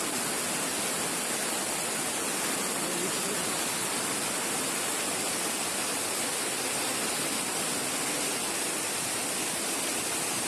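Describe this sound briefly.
Floodwater rushing and churning in a torrent down a street, a loud, steady rush of water without a break.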